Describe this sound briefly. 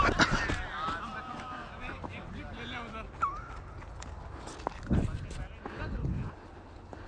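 Steady low rumble of wind and movement on a body-worn GoPro microphone, with two brief distant shouts from players and a few sharp clicks.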